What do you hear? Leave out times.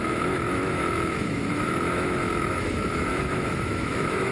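Trophy truck's engine running hard at racing speed, its pitch rising and falling over and over with the throttle and gear changes. It is mixed with a steady rush of wind and road noise.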